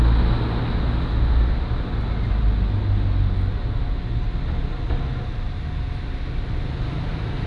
Small street, Traffic sound, Vendors